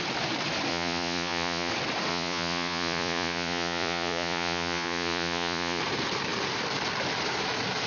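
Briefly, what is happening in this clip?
Heavy hail pelting down onto the street, a wall and hedges: a loud, steady, dense rush of hailstone impacts that never lets up.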